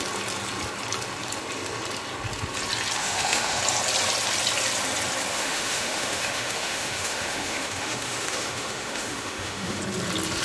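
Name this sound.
deep frying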